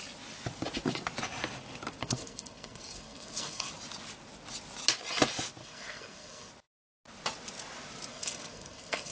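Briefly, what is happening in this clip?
Hands handling the parts of a KSGER T12 soldering station on a wooden bench: irregular clicks, scrapes and light metallic rattles as the handle's screw-on cable connector is fitted to the front socket and a T12 tip is pushed into the handle.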